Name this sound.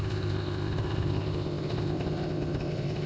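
motorcycle engine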